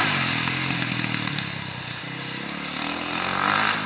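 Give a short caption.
A 2004 Husaberg 450 single-cylinder four-stroke dirt bike being ridden hard.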